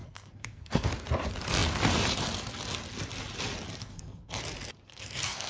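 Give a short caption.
Clear plastic packaging film crinkling and rustling as it is handled, in irregular bursts.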